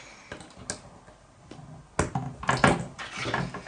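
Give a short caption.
Plastic K'nex rods and connectors clicking and snapping together as they are pushed into place by hand, in an irregular run of small clicks and rattles with a few louder snaps.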